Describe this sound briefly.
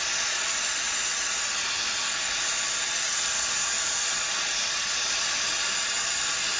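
Gas torch flame hissing steadily as it heats a copper refrigerant line joint for soldering; the hiss starts suddenly at the outset and holds an even level.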